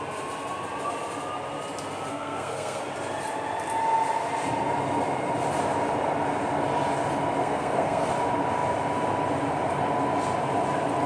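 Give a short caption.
Alstom Metropolis metro train's traction motors pulling away and accelerating, heard from inside the car.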